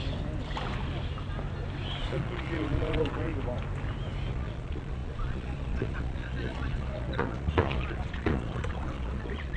approaching thunderstorm
the city, the country & me: august 4, 2012
Workum, The Netherlands, 4 August 2012